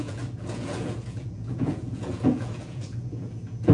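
Hard-shell suitcase being handled on a tile floor: scattered rustles and knocks of the shell, with one sharp knock near the end, the loudest sound.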